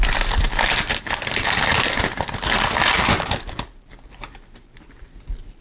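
Foil trading-card pack wrapper crinkling and tearing as it is opened, for about three and a half seconds, loudest near the end.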